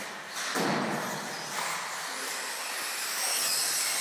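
Radio-controlled off-road car running on an indoor carpet track: a steady whine and tyre noise. Two loud thuds, about a second in and near the end.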